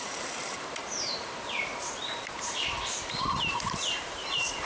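A bird calling over and over with short downward-sliding whistles, coming faster and more regularly in the second half, over a high insect buzz that stops under a second in. A few light clicks and a short low rumble of handling on the microphone.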